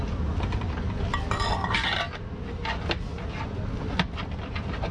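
Dishes and metal utensils clinking and clattering in a series of short knocks, densest about one and a half seconds in, over a steady low rumble.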